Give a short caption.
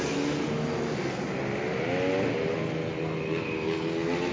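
Dirt bike engines revving hard and passing close, their pitch repeatedly rising and falling as the riders open and close the throttle for wheelies.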